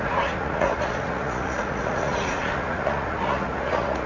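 A spoon stirring instant coffee into hot water in a saucepan: a repeated swishing of the liquid with a few light clinks of the spoon against the pan, over a steady low rumble.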